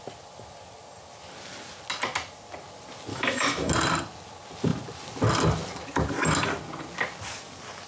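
A reloading press being worked to full-length size fired brass .300 PRC rifle cases. It sounds as short clusters of metallic clicks and knocks, starting about two seconds in.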